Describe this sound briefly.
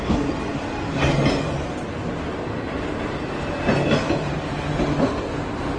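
Freight train of autorack cars rolling past, wheels clacking over rail joints with a steady rumble and scattered brief sharp knocks.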